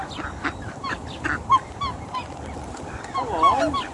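Black swan calling: a run of short high notes, then a longer wavering call near the end.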